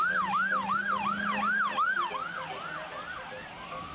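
Police car siren in yelp mode: a fast wail that rises and drops sharply about three times a second, fading near the end.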